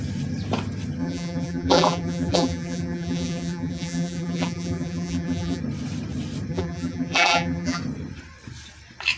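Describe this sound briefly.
Metal spoon clinking and scraping against a steel tray as a crumbly ground flaxseed mixture is stirred, with irregular sharp clinks.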